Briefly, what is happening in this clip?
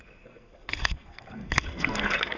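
Scuba regulator breathing underwater.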